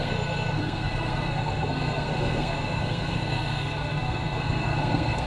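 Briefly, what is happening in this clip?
Steady underwater hum of swimming-pool machinery heard through the water: a constant low hum with several steady high tones over it, and faint irregular crackling.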